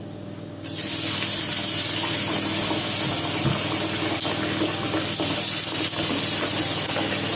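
Batter-coated potato slices frying in hot oil in a karahi: a steady sizzling hiss that starts abruptly about half a second in, with a few faint clicks.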